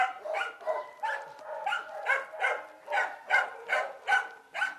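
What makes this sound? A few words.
dog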